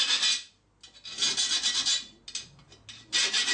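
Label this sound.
hand file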